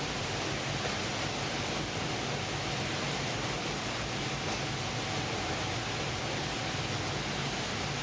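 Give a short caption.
Steady, even din of fish-processing machinery running on a catcher/processor's factory deck, with conveyors and processing machines carrying cod.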